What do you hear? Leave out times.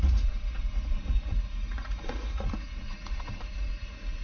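Clicks, knocks and rustles of a pilot handling controls and gear in a small plane's cockpit, the engine not running, over a low rumble.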